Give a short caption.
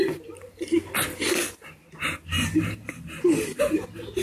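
People laughing and chuckling in short breathy bursts, mixed with a few fragments of speech.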